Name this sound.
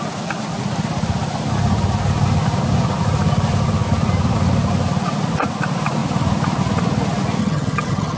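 rumble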